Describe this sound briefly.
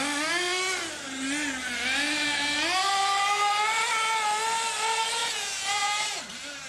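HPI Trophy 3.5 nitro buggy's small two-stroke glow engine, geared with a long clutch bell, running hard around an asphalt track.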